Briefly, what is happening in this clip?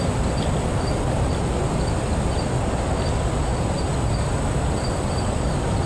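Outdoor ambience.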